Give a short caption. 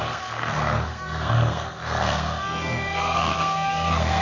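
Electric radio-controlled 3D aerobatic helicopter flying manoeuvres.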